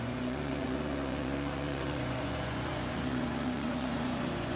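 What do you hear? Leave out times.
Remote-controlled lawn mower's engine running steadily as it mows grass.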